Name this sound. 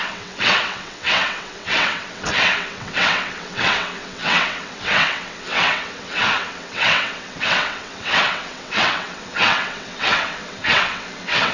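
breathing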